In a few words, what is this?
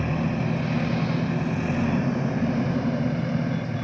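backhoe loader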